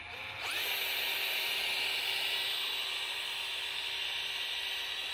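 SDS rotary hammer run with no load: its electric motor speeds up over about the first second, then runs at a steady speed with a steady whine.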